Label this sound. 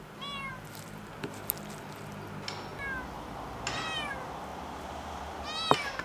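cat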